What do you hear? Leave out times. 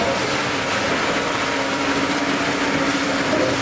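Ginger washing and peeling machine running: its steel spiral auger turns the ginger over brush rollers under water sprays, a steady motor hum under an even hiss of spraying water.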